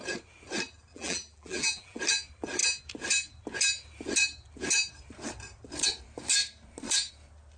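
The dull edge of a knife blade scraped down a beaver hide stretched over a metal pipe, fleshing fat off the skin. The strokes are short and rhythmic, about two a second, with a faint metallic ring, growing louder and stopping near the end.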